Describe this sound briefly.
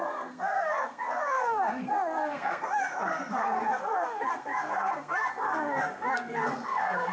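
A litter of puppies, their eyes just opened, whining and squealing together: many short overlapping cries rising and falling in pitch, without a break.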